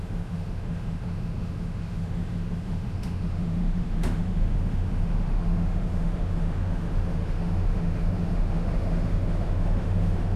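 Steady low mechanical hum of a large cabinet egg incubator running, with two sharp clicks about two and a half and three and a half seconds in as its door is unlatched and opened; the hum grows louder once the door is open.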